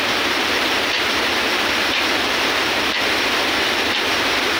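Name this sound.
clock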